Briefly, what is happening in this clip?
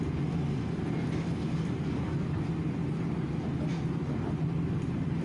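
A Nankai Koya Line electric train running at speed, heard from inside the passenger car: a steady low rumble of wheels on rail with a constant hum underneath.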